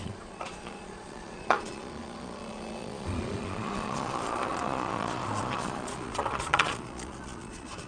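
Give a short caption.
Knife blade clicking and scraping corn kernels off the cob onto a stainless-steel tray.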